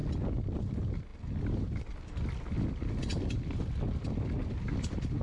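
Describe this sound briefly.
Mountain bike ridden down a rough enduro trail, the bike clattering with many sharp knocks and rattles over the ground.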